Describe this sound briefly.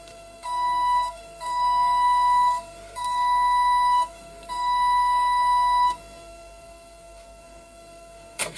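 Model boat's electric drive motor and its speed controller, driven in short stick-controlled pulses.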